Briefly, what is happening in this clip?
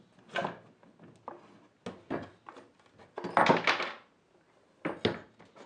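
Heavy wooden oak table extension slides knocked and shifted on a bench: a string of wooden knocks and clunks.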